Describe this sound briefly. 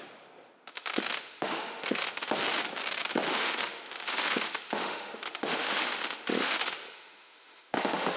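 Bomb Squad 200-gram, 25-shot firework cake firing its shots one after another: loud sharp bangs, each with a fading tail.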